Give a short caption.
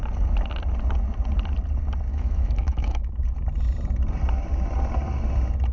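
Wind buffeting a handlebar-mounted action camera's microphone as a mountain bike descends a rocky dirt trail, with the bike rattling over the rough ground.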